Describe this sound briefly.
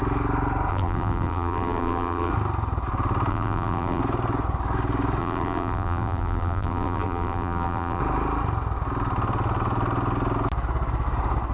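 Royal Enfield Himalayan's single-cylinder engine running at low speed on a rough dirt track.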